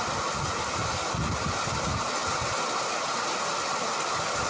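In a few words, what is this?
rain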